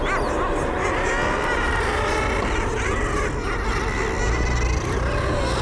North Sunderland, UK - guillemot colony ...
Staple Island ... Farne Islands ... wall to wall nesting guillemots ... background noise from people ... boats ... planes ... cameras ... bird calls from kittiwakes ... oystercatchers ... razor bills ... initially a herring gull slips between the birds causing consternation ... warm sunny day ... parabolic reflector ...